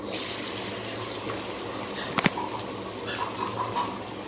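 Chopped red onions tipped into hot oil in a kadai, starting to sizzle about a third of a second in and sizzling steadily, with one short clink about halfway through.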